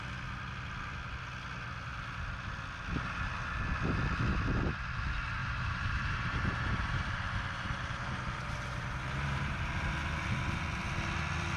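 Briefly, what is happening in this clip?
An engine idling steadily close by.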